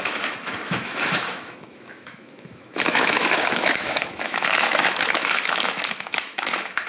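Plastic bag of mandarins crinkling and rustling as it is grabbed and pulled out of a foam-lined box, with a quieter lull of about a second before the loudest crinkling starts.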